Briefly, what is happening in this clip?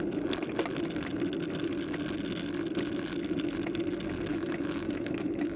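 Steady wind and tyre rumble from a bicycle ridden uphill at about 20 km/h, heard on a bike-mounted camera's microphone.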